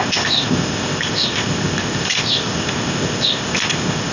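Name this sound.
computer clicks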